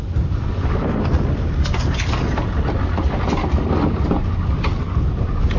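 Heavy wind rumble buffeting the microphone of a boat at sea, with scattered sharp clicks over it.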